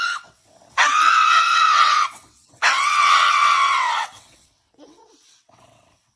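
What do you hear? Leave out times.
Pug screaming.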